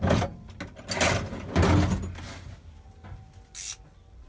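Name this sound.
metal tools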